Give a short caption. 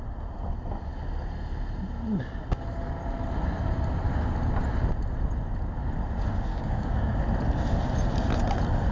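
Loud, steady rumbling noise of a vehicle in motion, with scattered clicks and knocks.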